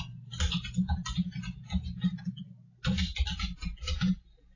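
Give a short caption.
Computer keyboard typing.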